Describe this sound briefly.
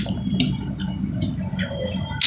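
Close-up eating noises as a man eats sweet vermicelli pudding.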